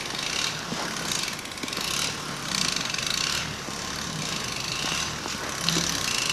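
Footsteps crunching on packed snow at a steady walking pace, about one crunch a second.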